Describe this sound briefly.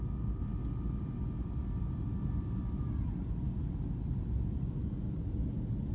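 Airplane cabin noise in flight: a steady low rumble of engines and rushing air.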